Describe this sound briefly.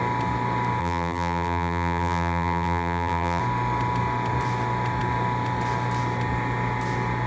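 Electric motor running steadily, a low hum with a constant high whine that never changes in level.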